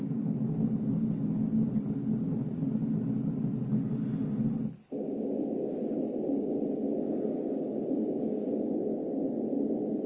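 Built-in nature-sound recordings playing through the small speaker of a dino-egg star projector. A steady low rushing sound, like wind or storm, cuts off about four and a half seconds in, and after a brief gap a different, higher steady sound takes over.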